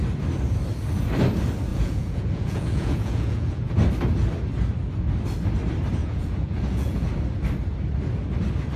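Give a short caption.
Loaded Roll-on Roll-off freight train of lorries on flat wagons rolling past: a steady rumble of steel wheels on the rails, with the wheels clacking over the rail joints.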